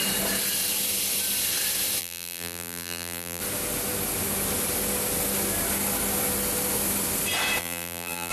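Machining-cell noise: a steady high hiss over a low hum, with squealing tones near the start and again near the end as the robot works the cast part at the pneumatic tooling.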